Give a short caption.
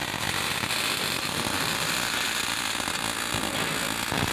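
Robotic MIG welding arcs on a steel scaffold plank, with a steady, dense crackle and sputter of the welding arc.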